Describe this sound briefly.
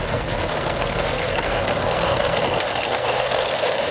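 Heavy rain falling.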